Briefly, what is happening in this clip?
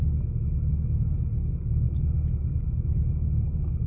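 Steady low rumble inside a car's cabin.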